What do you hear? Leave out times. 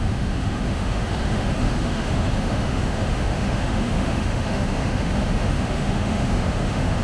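Water pouring over a stone weir into the pool below.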